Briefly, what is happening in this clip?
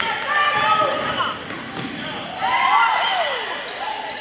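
Sounds of a basketball game in a gymnasium: a basketball dribbled on the hardwood court, with indistinct voices of players, coaches and spectators echoing through the hall.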